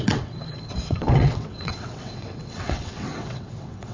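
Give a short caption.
A utensil stirring thick, sticky cloud dough of whipped topping and cornstarch in a metal bowl: soft, irregular scrapes and taps against the bowl.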